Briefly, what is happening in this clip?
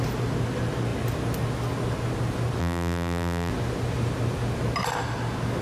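JET metal lathe's spindle and headstock gearing running with a steady whine.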